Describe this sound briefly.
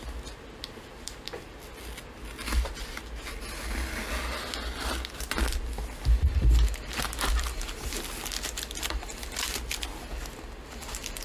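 A knife cutting through packing tape and a taped paperboard Priority Mail flat rate envelope, with tearing and crinkling of paper and tape.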